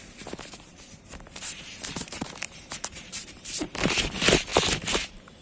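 Handling noise of a fingerless fitness glove being pulled on and adjusted: irregular rustling, scraping and rasping, with the densest and loudest rasps about four to five and a half seconds in.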